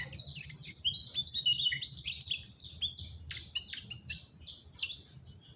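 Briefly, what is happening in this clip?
Male mugimaki flycatcher singing nonstop: a rapid, almost unbroken stream of high chirps, twitters and trills, pausing only briefly a couple of times.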